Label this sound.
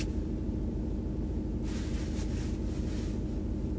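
rustling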